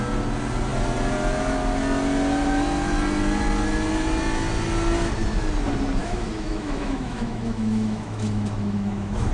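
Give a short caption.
Race car's engine heard from inside its cabin, driven hard around a track.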